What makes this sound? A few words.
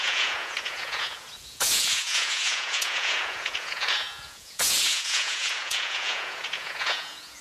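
rifle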